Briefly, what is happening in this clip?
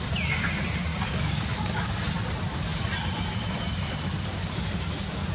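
Outdoor ambience.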